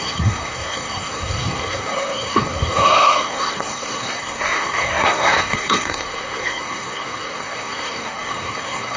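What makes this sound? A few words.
rooster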